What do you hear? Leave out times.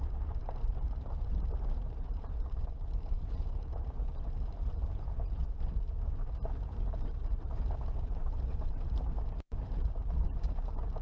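Suzuki Jimny Sierra JB43 driving along a gravel forest track, heard from inside the cab: a steady low engine and road rumble with small scattered ticks and rattles from the gravel under the tyres.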